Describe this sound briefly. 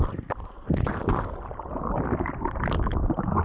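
River water heard from under the surface while a whitewater kayak is capsized: a muffled churning and gurgling with bubbling and many scattered sharp knocks.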